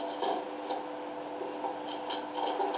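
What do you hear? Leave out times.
Small irregular clicks and taps of hard metal and plastic parts as a concealed shower mixer valve is worked on by hand.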